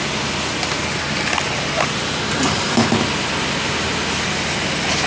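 Steady ventilation hum, with a few short, light clicks and knocks from about one and a half seconds in, the sharpest about three seconds in.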